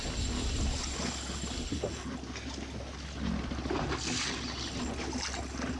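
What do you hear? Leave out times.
Boat motor running steadily, with wind buffeting the microphone and irregular splashes and knocks of water against the hull.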